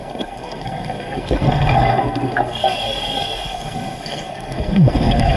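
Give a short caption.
Scuba diver breathing through a regulator underwater: a short hiss with each inhalation, alternating with a louder gurgling rush of exhaled bubbles, over several breaths.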